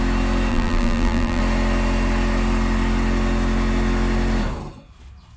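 Workshop air compressor running with a steady, loud motor hum, then cutting out about three-quarters of the way through and winding down quickly.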